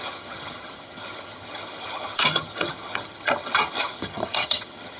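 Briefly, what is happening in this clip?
Scattered light metallic clicks and taps as a milling vise is slackened off a load cell and tools are handled.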